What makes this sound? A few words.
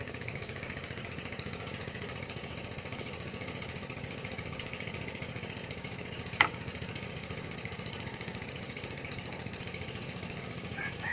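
rooster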